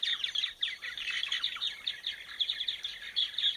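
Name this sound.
purple martin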